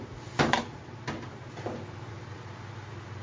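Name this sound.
colander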